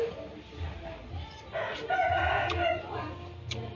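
A rooster crowing once, a single call of a little over a second about two seconds in.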